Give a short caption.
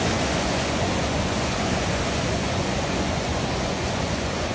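Rushing water making a steady, even hiss that slowly fades.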